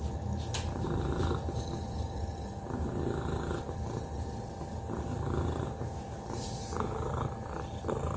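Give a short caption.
Tabby cat purring continuously.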